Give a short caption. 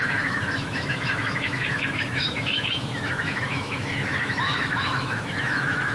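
Dawn chorus: many birds singing and calling at once, a dense mix of chirps and trills.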